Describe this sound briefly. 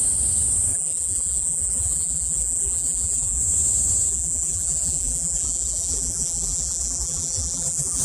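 Cicadas singing in a steady, continuous high buzz.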